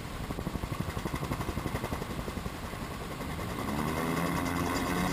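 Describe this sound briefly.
Gyroplane engine.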